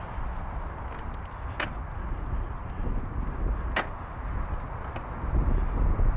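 Mountain bike rolling over a narrow dirt track, with a steady low rumble of wind on the microphone and tyre noise that grows louder about two-thirds of the way through. Two sharp clicks of the bike rattling over bumps come about 2 and 4 seconds in, with a few fainter ticks between.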